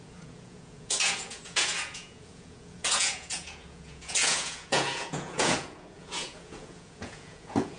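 Wire cutters snipping the lead wires of an old fluorescent ballast, with knocks as the metal ballast and fixture housing are handled: a string of sharp clicks and clatter, the loudest a little past halfway.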